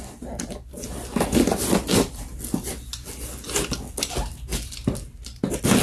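Folding knife slicing through clear packing tape on a cardboard box, with irregular scraping, tearing and crinkling strokes as the tape and cardboard are cut and pulled apart.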